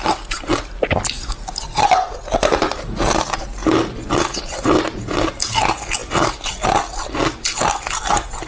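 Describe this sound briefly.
Close-up biting and chewing of hard ice coated in matcha green tea powder: a continuous run of crisp cracking crunches as the ice breaks between the teeth.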